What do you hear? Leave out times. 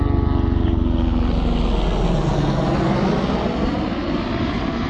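Superstock race motorcycles at full speed, passing one after another.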